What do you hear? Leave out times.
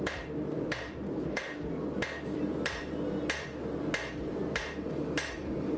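Hand hammer striking red-hot rebar on an anvil, forging out a blade.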